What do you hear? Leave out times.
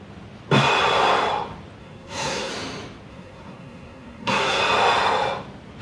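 A man breathing hard with the effort of dumbbell shoulder presses.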